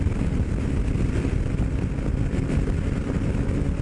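Yamaha MT-09 Tracer's 847 cc inline three-cylinder engine running steadily at highway cruise, about 140 km/h, with heavy wind rush on the microphone.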